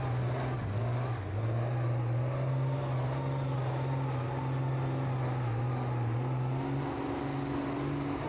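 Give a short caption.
Mega mud truck's engine pulling steadily as the truck churns through a deep mud pit.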